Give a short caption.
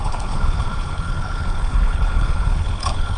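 Muffled, steady low rumble of underwater noise picked up by a submerged camera, with a faint steady whine running through it and a few small clicks.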